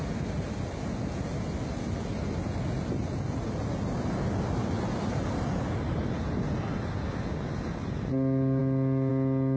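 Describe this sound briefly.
Surf breaking on the beach with wind on the microphone.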